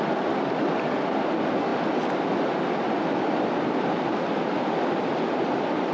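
A shallow, rocky river flowing, giving a steady, even sound of running water.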